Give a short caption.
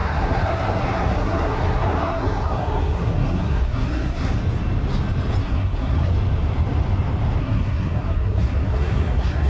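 Double-stack intermodal container train rolling steadily past: a continuous low rumble and rattle of wheels on rail and cars.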